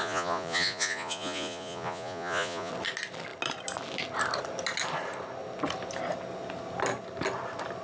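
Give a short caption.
Steel spoon scraping and clinking against a small glass bowl while scooping up the last of the kheer, in many short, irregular clicks.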